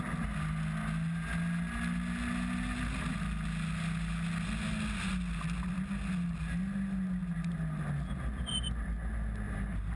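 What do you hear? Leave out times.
Caterham R300 Superlight race car's engine at racing speed, heard on board: its note climbs and falls over and over as the driver accelerates, lifts and shifts gears.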